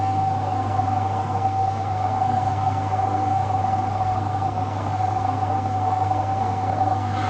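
Steady background hum with a thin, constant higher tone over it and no other sound: room tone.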